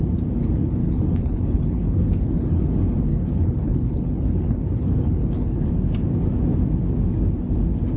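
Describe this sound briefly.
Cabin noise of a jet airliner descending on approach with its flaps extended.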